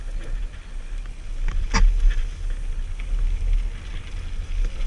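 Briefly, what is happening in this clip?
Mountain bike rattling down a rough dirt trail, with scattered sharp clicks and knocks over a steady low rumble of wind on the helmet camera's microphone.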